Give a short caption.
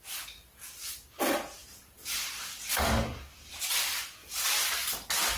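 Kitchen handling noises: a run of short rustles and knocks.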